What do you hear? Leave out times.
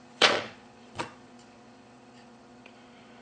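A few clicks and one sharp clack of hand tools, a metal combination square and a marker, being set down on a wooden workbench, over a faint steady electrical hum.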